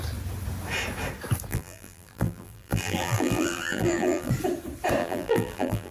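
A person laughing in short, broken bursts from about two and a half seconds in, after a few soft ticks.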